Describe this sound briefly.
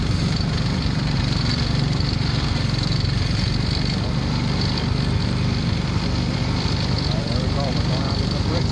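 Small gasoline engine of an antique-style ride car running steadily at an even speed, heard from the driver's seat as the car drives along its track.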